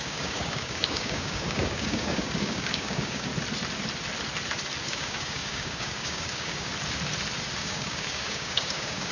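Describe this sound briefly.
A person splashing through muddy floodwater, under a loud, steady rushing noise that lasts throughout.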